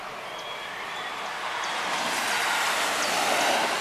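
Road traffic: a vehicle passing, its steady rush of tyre and engine noise swelling to a peak near the end and then easing off.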